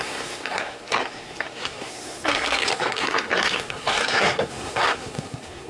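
A few light knocks, then a couple of seconds of irregular rustling and crinkling from a cleaning cloth being handled.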